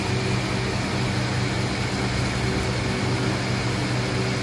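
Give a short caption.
Induction cooktop running steadily, its cooling fan hissing and its coil humming, under a pan of dal fry at a boil.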